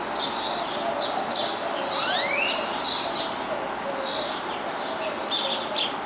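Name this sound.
birds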